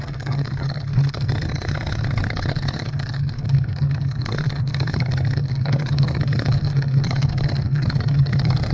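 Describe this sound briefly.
Car running steadily while driving: a low, even engine drone with road noise.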